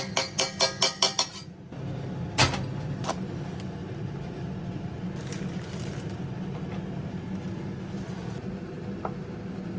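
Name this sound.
stove igniter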